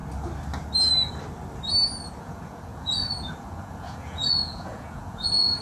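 Juvenile gull giving short, thin, high-pitched whistling calls, five of them at about one a second.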